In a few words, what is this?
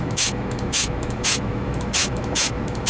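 drum machine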